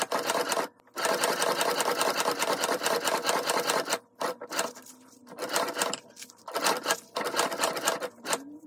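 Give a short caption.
Hand-cranked sewing machine stitching fabric: a fast, even clatter of the needle mechanism in long runs, broken by short stop-start bursts and brief pauses.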